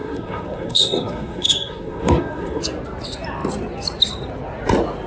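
Tennis ball struck back and forth in a rally on a hard court: sharp racket hits about every two and a half seconds, with ball bounces and short high sneaker squeaks between them.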